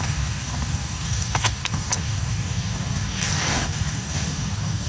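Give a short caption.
Steady low wind rumble on the microphone.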